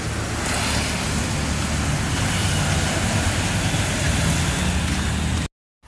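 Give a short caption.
Street traffic: motorbike and car engines running and passing on a road, a steady hum under road noise.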